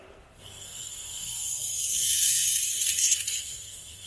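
Compressed CO2 hissing out of a bicycle CO2 inflator as the cartridge is screwed into the inflator head. The hiss is high and swells over about two seconds to a loud peak, then tapers off.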